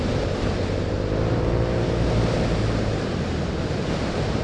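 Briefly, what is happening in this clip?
Motor scooter engine running at road speed under heavy wind rush on a helmet-mounted microphone. The engine note rises and falls a few times as the throttle changes.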